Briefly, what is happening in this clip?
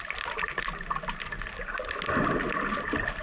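Water recorded underwater by a camera in its housing.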